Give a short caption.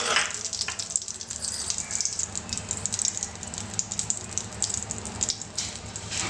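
Whole spice seeds crackling and popping in hot oil in an aluminium kadhai.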